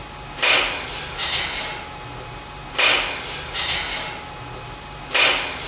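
A stone striking a stone wall and then landing on the floor: two sharp knocks less than a second apart, with a short ring-off in an echoing stone cell. It sounds as though the stone was thrown against the wall. The pair of knocks comes round three times.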